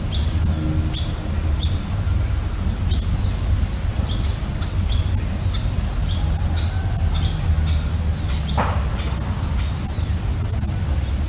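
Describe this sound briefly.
A steady, high-pitched trilling of insects runs throughout, over a low rumble of wind.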